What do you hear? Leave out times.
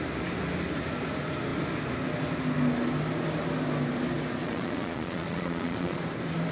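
Märklin H0 model trains running on metal track: a steady whirr of small electric motors and wheels rolling over the rails, with a faint hum that comes and goes.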